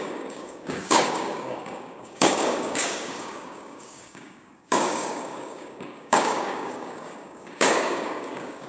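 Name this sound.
tennis ball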